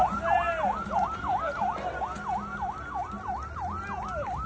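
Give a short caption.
Siren sounding in a fast yelp.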